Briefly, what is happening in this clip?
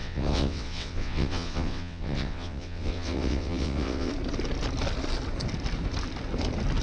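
Mountain bike rattling and clattering at speed over rough, rocky singletrack: tyres on rock and dirt, with the bike knocking over the bumps. Wind rumbles on the handlebar camera's microphone.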